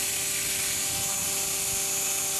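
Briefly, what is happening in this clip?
Radio-controlled model helicopter hovering low, its rotor blades and motor giving a steady whine over the whoosh of the blades, the pitch shifting slightly as it moves.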